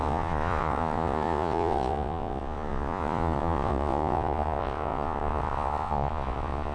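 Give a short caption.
Heavy truck's diesel engine running steadily.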